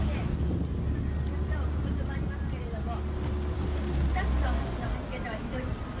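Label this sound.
boat motor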